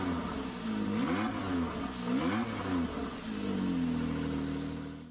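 Engine revving hard in a series of quick blips, its pitch sweeping up and down several times, then held steady at high revs before cutting off suddenly near the end.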